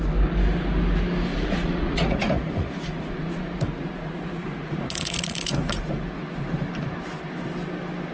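Light metallic clinks as a wrench and socket are fitted to a diesel injector's nozzle nut for torquing. About four and a half seconds in comes a short rattling run of ratchet clicks. A faint steady low hum sits underneath.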